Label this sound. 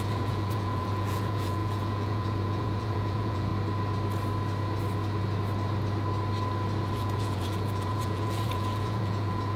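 hum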